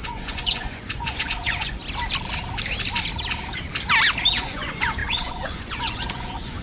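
Wild birds chirping and calling: quick high chirps and sweeping whistles over a lower call repeated about twice a second.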